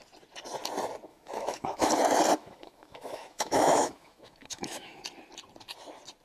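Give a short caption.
Close-up eating sounds from two people: steady chewing with many small wet clicks and lip smacks, broken by several louder slurps of noodles and broth from metal bowls.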